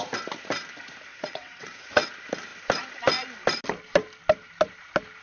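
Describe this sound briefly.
Sharp knocks of a cleaver cutting limes on a wooden chopping board and of a pestle pounding in a mortar.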